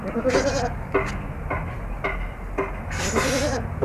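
A goat bleating twice, each a wavering call under a second long: one about half a second in and another near the end.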